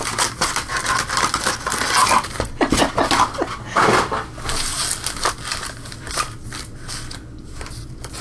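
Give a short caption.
Foil wrapper of a 2020 Topps Stadium Club baseball card pack being torn open and crinkled by hand, in several louder bouts of crackling.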